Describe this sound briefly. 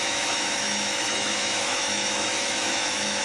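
Cordless 20 V battery pressure-washer gun running continuously, its motor and pump giving a steady whine at constant pitch while the jet sprays into a bucket of water.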